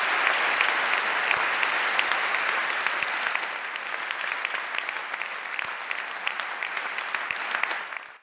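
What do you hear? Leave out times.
Audience applauding steadily in a hall.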